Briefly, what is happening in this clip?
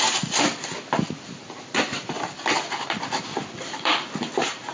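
A cat rolling and clawing at a padded paper mailer on carpet.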